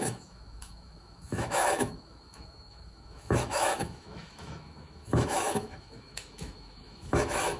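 Chef's knife cutting through soft dough and meeting a wooden cutting board: five cuts about two seconds apart, each a knock of the blade on the board followed by a short scrape.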